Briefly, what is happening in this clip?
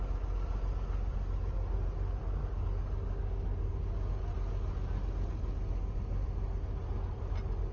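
Engine running with a steady low rumble.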